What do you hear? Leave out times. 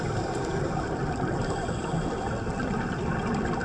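Steady, muffled rush of underwater noise picked up by a camera on a reef dive, with no clear breaths or bubble bursts.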